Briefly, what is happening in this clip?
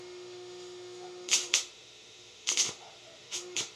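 Stick (arc) welding on steel window-grille bars: the welding machine hums steadily.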